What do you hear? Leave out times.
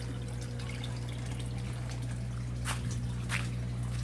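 Water splashing and dripping into a tarpaulin fish pond, the return flow of a recirculating aquaculture filter system, with many small scattered drips over a steady low hum.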